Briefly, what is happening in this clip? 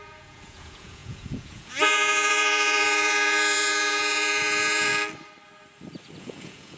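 Horn of a Chicago, North Shore & Milwaukee interurban train sounding the grade-crossing signal as it approaches the crossing.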